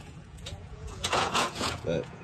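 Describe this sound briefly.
Wooden pressboard furniture panels knocking and clattering as they are shifted by hand.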